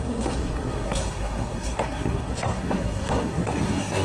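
Railroad passenger cars rolling past at slow speed: wheels clacking over rail joints in an uneven run of sharp knocks, roughly one every half second to second, over a steady low rumble.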